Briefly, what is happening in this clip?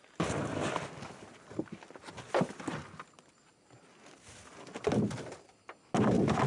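Mulch being poured from a plastic bucket into a chest freezer, falling in several separate rushes and thumps as the bucket is tipped and shaken.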